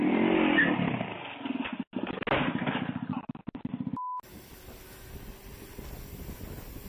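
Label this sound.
dirt bike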